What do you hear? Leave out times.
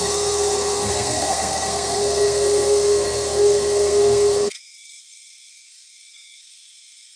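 Haas TM-1P CNC mill end-milling oxygen-free copper under flood coolant: a steady hiss of coolant spray over a low hum, with a mid-pitched cutting whine that breaks off and returns several times as the tool moves through the part.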